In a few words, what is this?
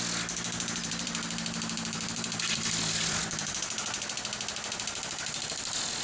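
lawn sprinkler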